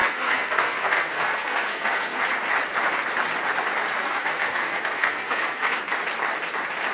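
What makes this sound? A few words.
audience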